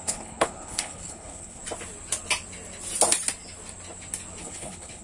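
Plastic leg locks and aluminium leg sections of a 3110 mobile tripod clicking and knocking as the legs are unlocked and pushed in shorter. A handful of separate clicks, with a quick cluster about three seconds in.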